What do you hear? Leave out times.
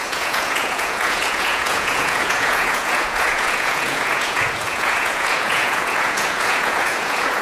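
Audience applause that starts all at once and continues steadily.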